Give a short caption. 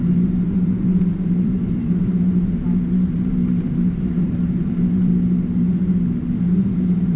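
Steady cabin drone inside a Boeing 777-200ER airliner: a low rumble with two steady hum tones, neither rising nor falling.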